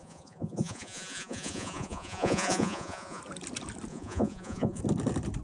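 Wind buffeting the microphone over water lapping against a small outrigger boat's hull, with a few short knocks and a stronger gusting stretch about two and a half seconds in.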